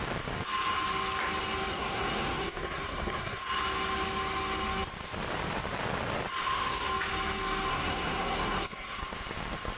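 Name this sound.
band saw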